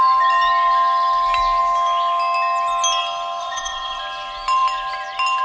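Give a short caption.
Wind chimes ringing.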